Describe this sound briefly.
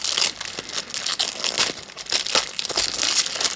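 Trading cards being handled on a desk: faint rustling with scattered light clicks.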